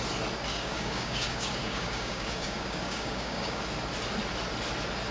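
Instant ramen noodles being slurped and eaten close to the microphone: a few short, sharp mouth sounds scattered over a steady background hiss.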